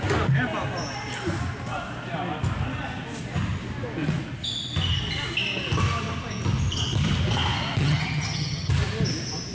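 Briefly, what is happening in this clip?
Volleyballs being hit and bouncing on a hardwood gym floor at an irregular pace, with short high-pitched squeaks and background voices, echoing in a large sports hall.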